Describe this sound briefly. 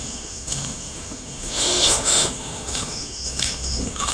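Close-up mukbang eating sounds: wet chewing, lip smacks and mouth clicks as handfuls of rice and chicken curry are eaten by hand, in irregular bursts.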